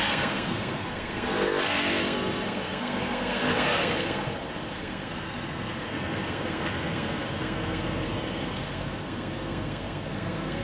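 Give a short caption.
Street traffic.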